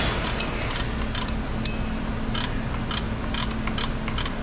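Screwdriver turning the star-wheel adjuster of a 2005 Chevy Silverado's rear drum brake. It makes a run of sharp, uneven metallic clicks, about three a second, as the wheel's teeth snap past, spreading the shoes outward toward the drum. A steady low hum runs underneath.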